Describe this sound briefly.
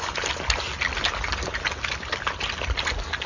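A litter of puppies eating together from one bowl: a dense, irregular run of small clicks and smacking from many mouths at once, with a few soft knocks.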